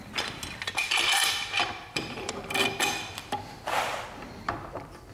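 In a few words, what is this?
clamp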